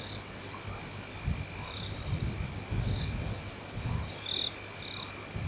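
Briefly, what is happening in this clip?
Night ambience of frogs calling in short, repeated notes over a steady high insect drone, with scattered low, dull thumps.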